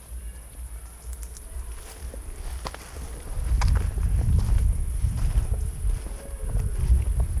Hintersiedlung, Bestensee, Deutschland - street walking
Bestensee, Saturday summer evening, walking around Thälmannstr
(Sony PCM D50, Primo EM172)
Bestensee, Germany, 23 July, 21:15